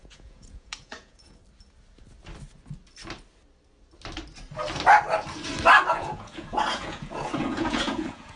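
A dog barking several times, after a few faint clicks.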